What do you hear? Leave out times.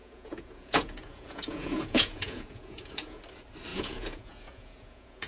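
Handling knocks, clicks and scraping as a record changer on its wooden mounting board is lifted out of a suitcase record player's case and tipped up on edge.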